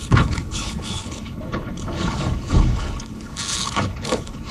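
Wind buffeting the microphone over water sounds on a small drifting fishing boat, broken by a few sudden thumps and knocks as a rod is grabbed out of its holder.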